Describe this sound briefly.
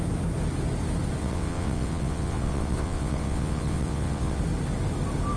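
Rally car's engine idling steadily, heard from inside the cabin as a low, even rumble.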